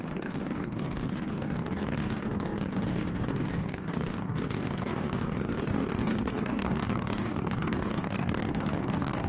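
Falcon 9 first stage, nine Merlin 1D engines, heard from the ground during ascent: a loud, steady, deep rumble laced with crackle, swelling slightly about half a second in.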